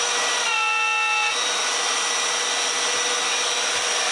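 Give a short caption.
Trend plunge router running with a dust extractor, cutting mortises in MDF through a mortising jig: a steady high whine over a hiss.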